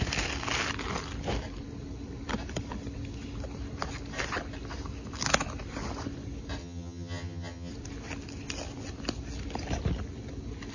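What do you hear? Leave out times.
Tissue-paper wrapping crinkling and rustling as it is handled and pulled off a leather handbag, with tape being peeled away.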